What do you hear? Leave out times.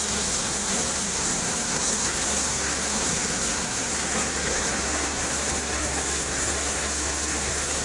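A tractor engine drives a New Vishwakarma cutter thresher threshing ajwain (carom) crop, making a steady, loud mechanical hum with the engine's drone beneath.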